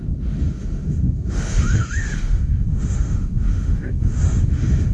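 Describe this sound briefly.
Wind buffeting the microphone, a steady low rumble.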